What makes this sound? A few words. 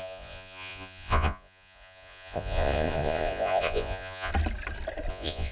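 underwater bubbles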